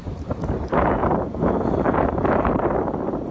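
Strong wind buffeting the microphone, an unfiltered rush and rumble. A heavy gust builds about half a second in and eases off near the end.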